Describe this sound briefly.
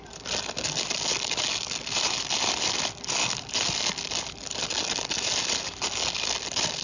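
Light, sparse clicks and taps of a plastic toy ball being handled.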